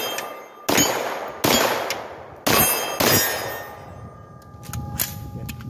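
Five 9mm shots from an AR-style gun fitted with a linear compensator, firing 115 grain ammunition. The shots come roughly a second apart, each trailing off in echo. Light clicks and a faint lingering ring follow near the end.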